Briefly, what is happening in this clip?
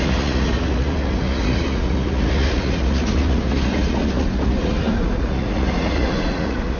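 Double-stack intermodal freight train passing at close range: steel wheels clicking over the rail joints in a steady run, over a constant loud rolling noise of the well cars on the track.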